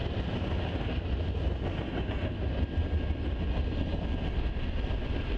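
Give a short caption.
Long mixed freight train of tank cars, lumber-loaded flatcars and covered hoppers rolling past close by: steel wheels running on the rails in a steady, unbroken rumble.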